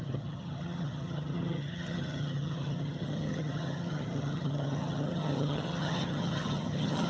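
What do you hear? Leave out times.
Cessna 182 Skylane taking off: its piston engine and propeller drone at takeoff power, growing louder as it rolls past and dropping slightly in pitch as it goes by, with wind noise on the microphone.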